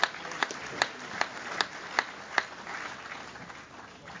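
Audience applauding, with one pair of hands close by clapping sharply and evenly, about two and a half claps a second. The close claps stop a little past halfway, and the applause dies away toward the end.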